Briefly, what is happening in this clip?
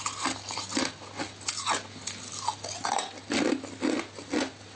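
Crushed ice being chewed in the mouth, a steady, regular run of crisp crunches, mixed with ice pieces clinking as they are picked out of a bowl.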